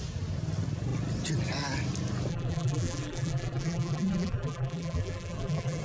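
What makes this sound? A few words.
traffic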